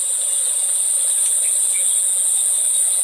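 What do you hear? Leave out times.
Insects trilling in a faint, steady, high-pitched chorus.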